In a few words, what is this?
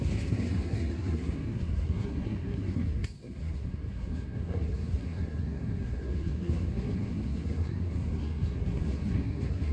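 train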